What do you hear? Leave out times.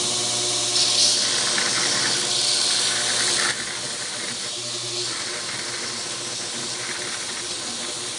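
Belt sander grinding the edge of a thick steel plate: a steady motor hum under a loud grinding hiss.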